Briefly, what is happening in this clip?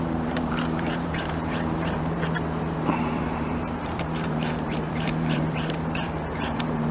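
North American beaver gnawing a tree trunk.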